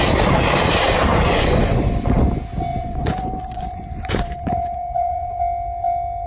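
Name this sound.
level crossing, train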